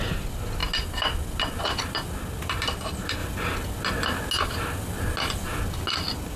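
A steel screwdriver clinking and scraping against a cast-aluminum motor end bell as it picks at the bushing, making an irregular string of short, sharp metallic clicks.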